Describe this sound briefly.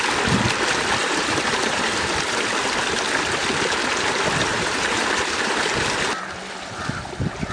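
Steady rush of water flowing in a small stream channel.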